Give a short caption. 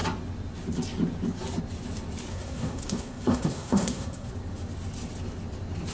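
A gloved hand brushing and knocking on a wooden workbench top while sweeping off dust.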